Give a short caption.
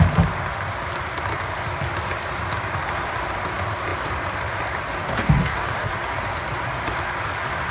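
Model freight train cars rolling along sectional track, a steady rattle with fast clicking of small wheels over the rail joints.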